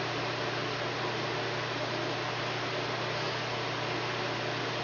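Steady room noise: a constant low hum under an even hiss, with no changes or separate sounds.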